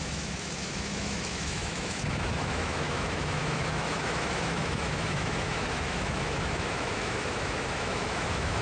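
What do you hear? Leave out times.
Heavy rain falling steadily, an even hiss.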